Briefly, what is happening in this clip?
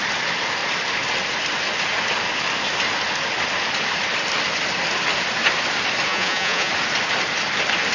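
Steady rain falling, an even hiss with now and then a louder single drop striking close by.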